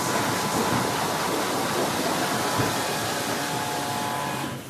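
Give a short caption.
Automatic car wash: high-pressure water jets hiss steadily against a car.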